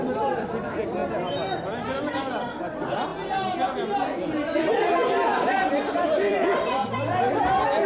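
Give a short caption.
Many voices talking and calling out over one another: a pack of press photographers shouting for the posing actors' attention.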